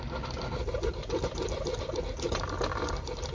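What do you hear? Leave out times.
Fine-toothed jeweler's saw cutting through soft cast lead, trimming the casting flash off a small toy cannon in a steady run of short strokes.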